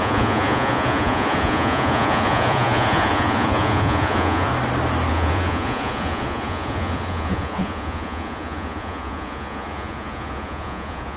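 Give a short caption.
KiHa 47 and KiHa 40 diesel railcars with their original DMF15HSA diesel engines pulling slowly away under power.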